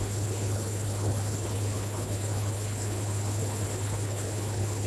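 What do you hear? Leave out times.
Steady drone of a KC-130J tanker's turboprop engines and propellers heard from inside the cabin: a strong, deep hum over a wash of airflow hiss.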